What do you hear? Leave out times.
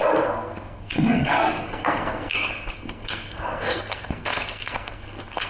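Close-miked eating of mutton nalli curry: irregular chewing and biting of meat off shank bones, with short wet smacking clicks.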